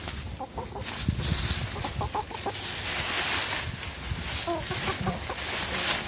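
Chickens scratching and burrowing in a pile of dry oak leaves, the leaves rustling and crackling, with a few short clucks in between.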